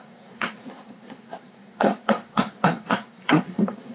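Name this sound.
scraper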